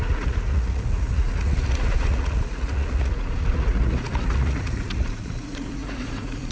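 Wind buffeting the microphone of a helmet-mounted action camera on a fast mountain bike descent, over a heavy rumble of tyres on the dirt trail with scattered rattles and clicks from the bike. The noise eases off over the last couple of seconds.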